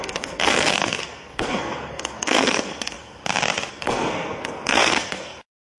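A 200g multi-shot consumer fireworks cake firing. There are sharp single bangs and four bursts of dense crackling from its crackling mines and chrysanthemums, and the sound cuts off suddenly near the end.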